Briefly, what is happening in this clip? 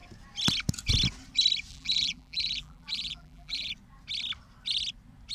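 Budgerigar chicks begging as the hen feeds them in the nest box.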